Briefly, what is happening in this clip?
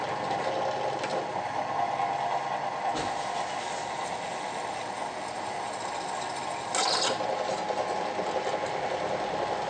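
A small bench machine tool's motor runs steadily while its cutter works a metal piece clamped in a vise, fed by hand with a lever.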